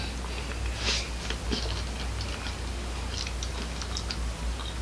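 A person chewing a jelly bean, with small wet mouth clicks scattered through, over a steady low hum.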